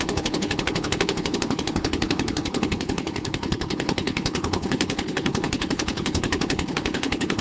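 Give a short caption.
Inboard engine of a wooden motor fishing boat running steadily under way, a rapid, even pulsing.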